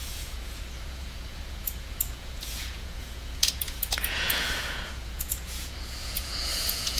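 Computer mouse clicking now and then, sharp single clicks, with a soft breath about four seconds in and another near the end.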